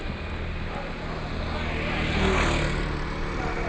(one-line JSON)
{"title": "Dizheng Rd., Xihu Township - Walking on the street", "date": "2014-01-05 19:45:00", "description": "Walking on the street, In convenience stores, Traffic Sound, Zoom H4n+ Soundman OKM II", "latitude": "23.96", "longitude": "120.48", "altitude": "20", "timezone": "Asia/Taipei"}